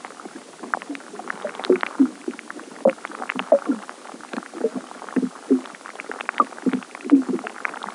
hydrophones & stereo microphone